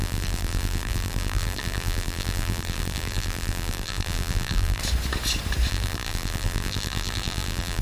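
Tennis balls struck by rackets and bouncing on a hard court, heard as scattered sharp pops: the loudest, a serve, comes about four seconds in, and a short run of pops from the rally follows.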